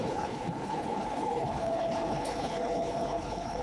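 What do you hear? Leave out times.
Inside a Kawasaki C151B metro train car running along the line: a steady rumble of wheels on rail, with a mid-pitched whine that keeps coming and going and an occasional sharp click.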